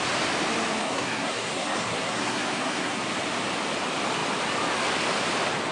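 Ocean surf breaking on a sandy beach: a steady rush of waves washing up the shore.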